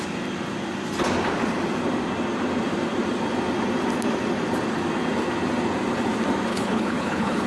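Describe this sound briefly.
Large Binns & Berry TB engine lathe's spindle and headstock gearing running down after being switched off.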